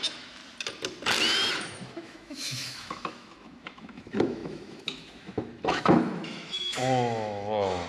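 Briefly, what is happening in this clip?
Cordless impact driver with a socket spinning bolts out of an aluminium gearbox housing.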